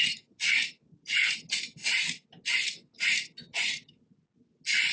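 A vegetable peeler scraping down a raw carrot in quick repeated strokes, about eight of them, each a short scrape, with a brief pause shortly before the end.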